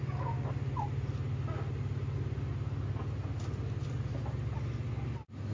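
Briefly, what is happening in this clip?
Aseel chickens clucking now and then over a steady low hum.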